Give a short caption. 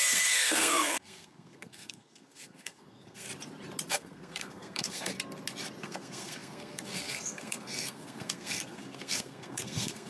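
Angle grinder with a sanding disc sanding a wooden board: a steady high motor whine with the rasp of abrasive on wood.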